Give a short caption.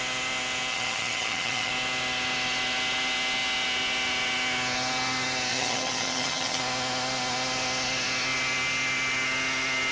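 Pocket bike's small air-cooled engine held at high revs while its flat rear tyre spins against the asphalt in a burnout, grinding the rubber off the rim. The engine note stays steady.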